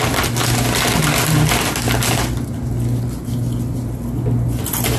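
Fingers rubbing and picking at the thin, sticky inner skin of a peeled onion: a light, scratchy rustling for the first two seconds or so, a pause, then more of it near the end.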